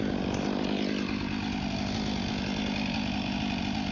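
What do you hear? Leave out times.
An engine running steadily at one constant pitch, with no changes in speed or load.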